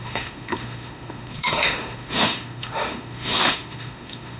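Eating instant noodles with a metal fork from a glass bowl: chewing, a few light clicks, and one sharp ringing clink of the fork on the glass about one and a half seconds in, followed by two short slurps.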